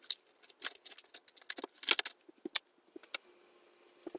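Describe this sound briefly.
Small items being handled and put away on a sewing desk: scattered clicks, taps and light rattles of plastic and metal objects, with bits of rustling, over a faint steady hum.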